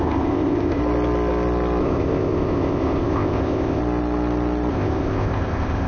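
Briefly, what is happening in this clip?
Pump of a Nescafé Dolce Gusto capsule coffee machine running steadily as it dispenses into a cup: a buzzing hum over the sound of liquid pouring.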